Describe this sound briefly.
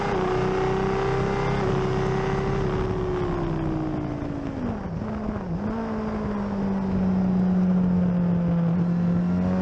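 Suzuki race motorcycle's engine at racing speed, heard from a camera mounted on the bike. The engine note holds high.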